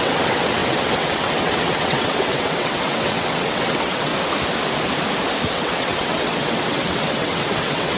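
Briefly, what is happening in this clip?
Mountain brook and a small waterfall cascading over granite ledges: steady rushing water, a little louder mid-way.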